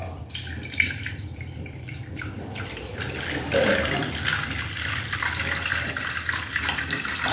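Milk poured in a steady stream from a plastic bottle into a metal kadhai, splashing onto the pool already in the pan, growing a little louder as it goes on.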